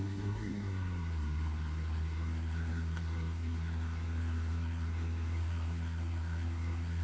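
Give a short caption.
Motorcycle engine running steadily at cruising speed, heard from aboard the moving vehicle.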